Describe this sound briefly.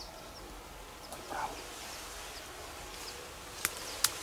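A few sharp clicks and snaps over a quiet rural background.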